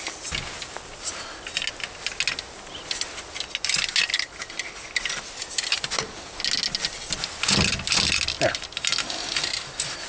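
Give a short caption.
Metal clicks, taps and scrapes from handling a Sven folding saw: the wing nut being tightened and the aluminium frame and loose steel blade rattling as the saw is swung open into its triangle.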